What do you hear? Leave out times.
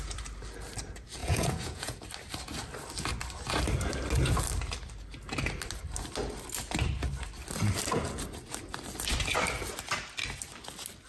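Irregular crinkling, scraping and small clicks as a latex-gloved hand works behind a rusty steel frame member.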